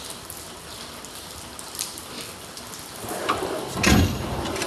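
Steel tool-cabinet drawer being worked: faint light clicks and rattles, then a rumble as a drawer slides, ending in one loud bang about four seconds in.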